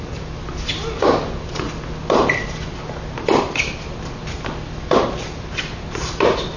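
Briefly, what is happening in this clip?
Tennis rally on a hard court.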